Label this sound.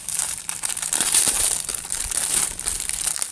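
plastic wrap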